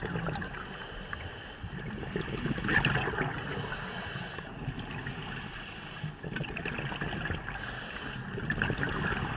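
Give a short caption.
Underwater sound picked up through a camera housing: a diver's breathing through a scuba regulator.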